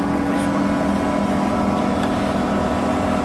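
Pool circulation pump's electric motor running with a steady hum, several steady tones over a noisy wash.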